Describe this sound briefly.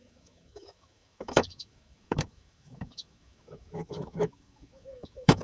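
Steel parts being handled and set down on a wooden table: a series of separate knocks and clinks.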